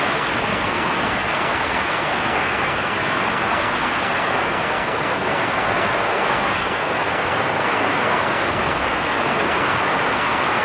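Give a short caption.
Steady rush of freefall wind blasting over a helmet-mounted camera microphone, with a few brief dips.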